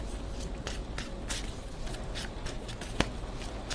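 A tarot deck being shuffled and handled: a run of short, irregular card flicks and rustles, with one sharper click about three seconds in.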